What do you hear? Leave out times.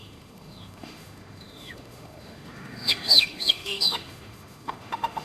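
Domestic chickens clucking and squawking.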